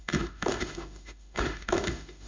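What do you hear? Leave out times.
Lace bobbins knocking together in irregular sharp clicks, often two close together, as pairs are handled, twisted and crossed on the lace pillow.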